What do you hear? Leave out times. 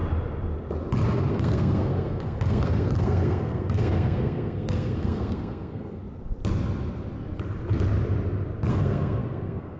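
Basketballs bouncing on a gym floor in irregular thuds that ring in the large hall, with a few short high sneaker squeaks.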